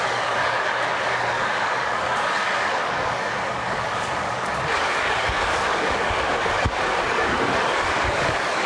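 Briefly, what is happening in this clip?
Moving passenger train heard from inside the carriage: steady running noise of wheels on rail.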